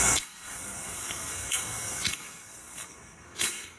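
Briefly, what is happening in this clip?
A hammer striking a steel punch held on a small brass piece laid on a wooden block.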